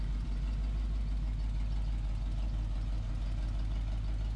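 1939 Dodge tow truck's engine idling steadily.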